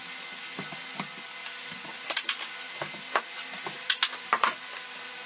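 Metal drywall taping knife scraping and wiping joint compound over paper tape on a drywall seam: a run of short, irregular scrapes and clicks over a steady hum.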